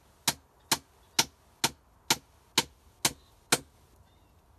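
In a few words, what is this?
hammer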